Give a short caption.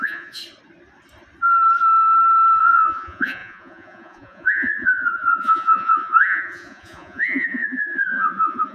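A person whistling in a string of separate phrases. Held notes at one steady pitch alternate with notes that slide down and quick upward sweeps.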